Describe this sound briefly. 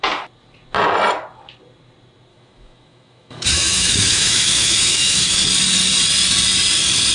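A few short plastic clatters as a Lego car is handled and set down.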